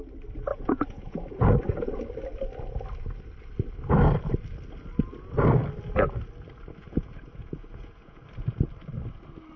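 Underwater sound heard through a diving camera's housing: a muffled water background with scattered sharp clicks and three short, louder rushing swooshes about one and a half, four and five and a half seconds in.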